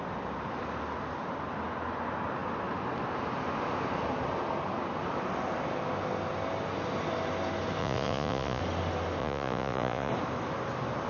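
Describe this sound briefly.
Street traffic: a steady hum of cars and other vehicles driving by on the road, swelling gently as vehicles pass.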